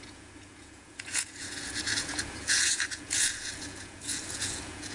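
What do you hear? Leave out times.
Wooden chopsticks scraping and clicking against a small plastic cup while stirring and picking through dry breadcrumbs, in irregular bursts with short pauses between them.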